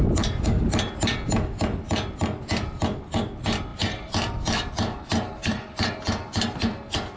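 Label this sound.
hammer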